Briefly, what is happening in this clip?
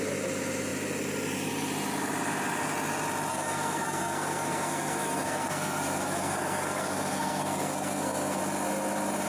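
New Holland 3630 tractor's three-cylinder diesel engine running steadily under load, driving a super seeder (rotary tiller with seed drill) through paddy stubble to sow wheat.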